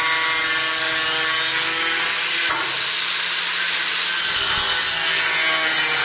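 Angle grinder cutting through a metal drip sill strip: a continuous cutting noise with steady whining tones, held under load without a break.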